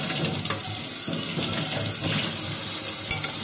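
Water from a motion-sensor kitchen faucet running in a steady stream, splashing onto a plate being rinsed and into a stainless steel sink.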